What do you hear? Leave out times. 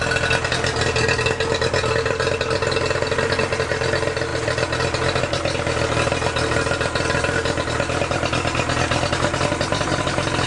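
Yamaha 50 hp three-cylinder two-stroke outboard idling steadily on the trailer, cooled by a garden hose on flush muffs, with its cowling off.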